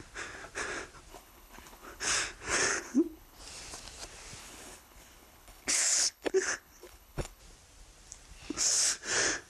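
A young man crying: sharp, wet sniffs and gasping breaths that come in three pairs a few seconds apart, with a short choked catch of the voice after the first pair.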